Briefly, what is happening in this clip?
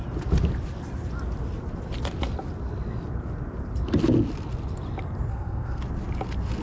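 Handling noise of unhooking a small fish and working the tackle in a plastic kayak: scattered knocks and rustles over a low steady rumble.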